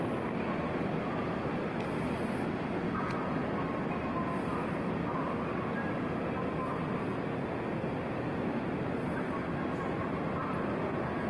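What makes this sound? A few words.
station ambience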